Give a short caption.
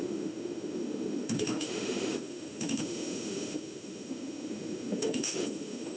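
Scattered clicks at a computer, a few at a time with long gaps between them, over a steady hum of background noise.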